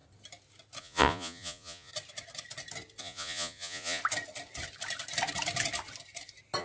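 Wire whisk beating a thin batter of egg, sugar, oil and milk in a glass bowl: rapid, uneven ticking of the wires against the glass with a wet swishing, starting about a second in and stopping shortly before the end.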